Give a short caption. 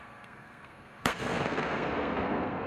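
M1 Abrams tank driving by, its engine and tracks running steadily and growing louder.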